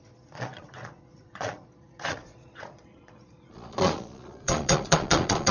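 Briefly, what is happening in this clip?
Electric arc welding.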